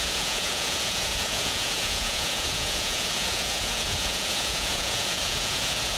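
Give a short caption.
A narrow waterfall pouring steadily into a shallow plunge pool: a steady shower of falling water, an even, unbroken rush that never changes.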